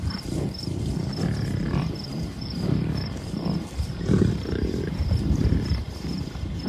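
American bison grunting: repeated low, rumbling grunts from the herd of cows and calves, coming irregularly about once or twice a second.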